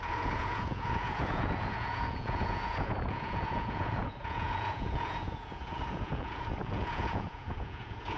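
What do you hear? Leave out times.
Fishing boat's engine running under way, a heavy low rumble with a steady whine that fades in and out, and wind gusting on the microphone.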